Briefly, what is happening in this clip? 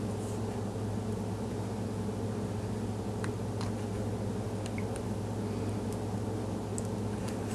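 A steady low mechanical hum, with a few faint small clicks of thin lure wire being bent and handled by hand.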